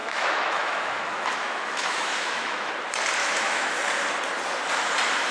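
Ice hockey play in an indoor rink: a steady hiss of skates on the ice, with several sharp clacks of sticks and puck.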